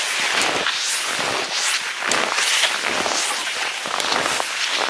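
Skis crunching and swishing through dry snow in steady strides, with a couple of sharp clicks.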